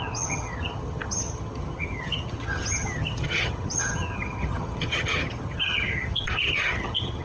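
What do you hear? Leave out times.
Small birds chirping over and over in short, quick calls.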